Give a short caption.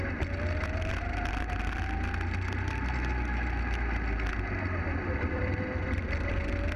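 Go-kart engine heard from on board the kart, its note climbing as the kart accelerates and dropping as it slows, several times over, with a heavy low rumble underneath.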